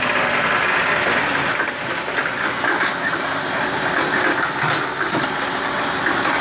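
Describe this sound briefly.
Engine of a loaded dump truck running steadily as the truck pulls slowly through mud.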